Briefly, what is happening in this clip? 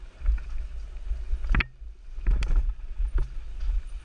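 A mountain bike rolling fast over rough dirt singletrack: a constant low rumble of wind buffeting the bike-mounted microphone, with the bike clattering and knocking over roots and rocks.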